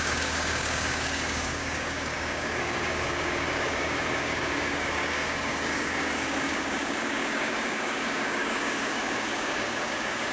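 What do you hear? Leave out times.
Rebuilt International DT466C turbocharged inline-six diesel engine running steadily on a test stand.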